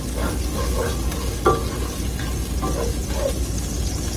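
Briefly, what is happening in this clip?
Garlic, onion and ginger frying in oil in a pot, a steady sizzle under the irregular scrape and clack of a cooking spoon stirring against the pot.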